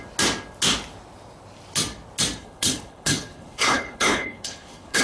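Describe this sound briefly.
Blacksmith's hand hammer striking hot steel on a London pattern anvil, bending the bar down over the anvil's edge.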